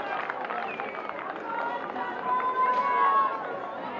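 Several voices shouting and calling out at a rugby match, with one long drawn-out call about two and a half seconds in.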